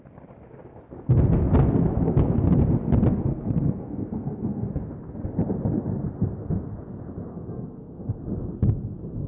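Thunder: a sudden loud crack about a second in, then a long rolling rumble with a few more cracks, slowly fading away.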